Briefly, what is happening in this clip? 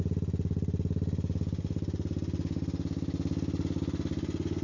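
1983 Honda XR350R's air-cooled single-cylinder RFVC four-stroke engine idling steadily.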